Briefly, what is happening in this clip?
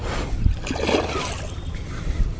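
Water splashing and sloshing at the surface beside the boat, in several short bursts, as a fish thrashes on the line.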